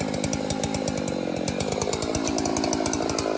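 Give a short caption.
Large Husqvarna two-stroke chainsaw cutting trembesi wood.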